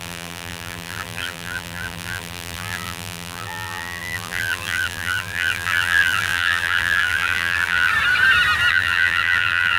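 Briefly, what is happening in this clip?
A large flock of flamingos calling in flight: many overlapping goose-like honks.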